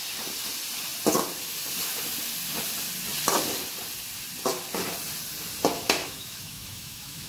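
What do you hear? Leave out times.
Chopped tomatoes, shallots and ginger-garlic paste frying in hot oil, a steady sizzling hiss.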